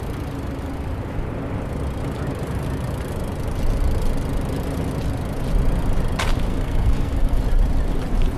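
Low, steady outdoor rumble with a faint hum, growing louder about three and a half seconds in, and a single sharp click near the end.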